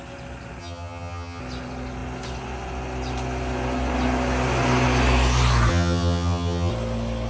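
A motor vehicle passing by: its noise builds to a peak about five seconds in and then fades away.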